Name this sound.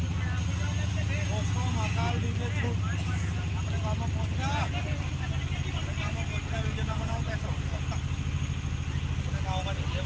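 engine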